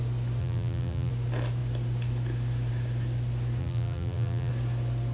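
Steady low electrical-sounding hum with faint hiss, and one brief rustle a little under one and a half seconds in.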